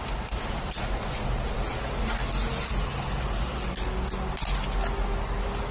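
Hook-and-loop hand strap being handled and threaded onto a plastic night vision monocular: soft scattered rustles and clicks of webbing and fastener, the loudest one about four and a half seconds in.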